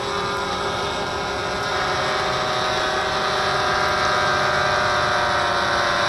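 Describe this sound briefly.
Walkera QR X350 PRO quadcopter's four electric motors and propellers whining steadily in flight, several tones shifting slightly in pitch as the pilot steers.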